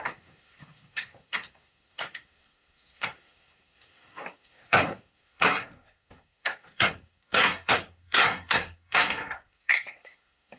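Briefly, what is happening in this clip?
Wooden pallet slats knocked and clattering as they are handled on a workbench.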